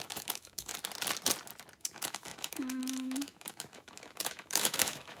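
Clear plastic packaging bag crinkling and rustling irregularly as hands open it and pull pajamas out, with a short steady hummed tone about two and a half seconds in.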